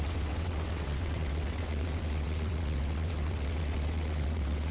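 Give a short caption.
Cessna 172's piston engine and propeller running steadily in flight, a loud, unchanging low drone heard inside the cockpit.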